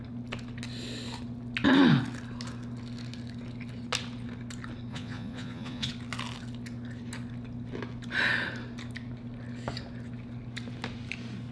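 Close-up chewing and crunching of fried chicken, with small scattered mouth clicks. About one and a half seconds in comes a short voiced sound that falls in pitch, and later a brief breathy exhale.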